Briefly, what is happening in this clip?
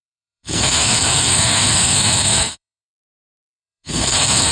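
Aerosol spray-paint can spraying.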